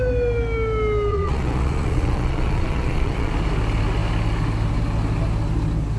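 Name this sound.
armoured vehicle engine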